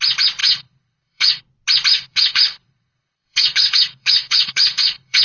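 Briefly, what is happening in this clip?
Ermine giving short, high-pitched chirping squeaks in quick runs of two or three, about twenty calls in all, with brief pauses between runs.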